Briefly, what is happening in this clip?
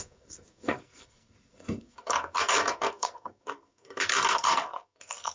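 Wire cables being handled and pushed along a van's bare sheet-metal roof frame: irregular bursts of rubbing and scraping, about five in all.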